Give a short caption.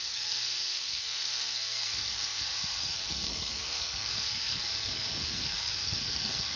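Chainsaw on an Alaskan mill ripping lengthwise through a large ash log, running steadily under load with its pitch wavering slightly as the chain cuts.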